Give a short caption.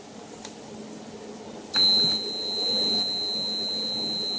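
Continuity buzzer of a Kyoritsu KEW 2200 clamp meter beeping as the test leads make and break contact: two short beeps and a longer one, ending with a click.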